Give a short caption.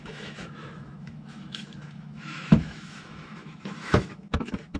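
Composite front splitter being pushed up and fitted against the underside of the car's front bumper by hand.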